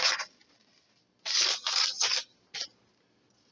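Paper being handled close by, in short dry rustling strokes: two at the start, a quick run of three about one and a half seconds in, and one more just after.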